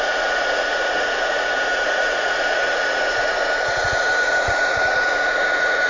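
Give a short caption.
Wagner electric heat gun running steadily, a rushing stream of air with a constant high whine from its fan motor.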